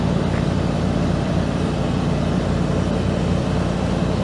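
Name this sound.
truck engine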